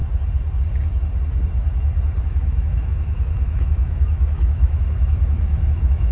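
Low, steady rumble of a diesel freight locomotive approaching from a distance, growing slightly louder toward the end, with a faint thin high tone running above it.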